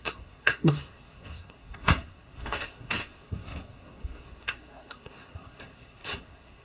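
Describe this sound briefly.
Hands tapping, clapping lightly and brushing against each other and the shirt during sign language: a quiet, irregular string of short taps and clicks.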